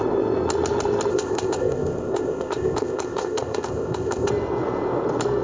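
Paintball markers firing in rapid strings of sharp cracks, about six or seven shots a second, with short pauses between strings, over a steady hum.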